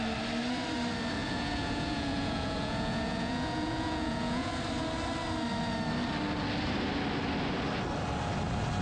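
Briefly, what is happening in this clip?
FPV racing quadcopter's brushless motors whining in flight, several pitches at once that rise and fall continuously with the throttle.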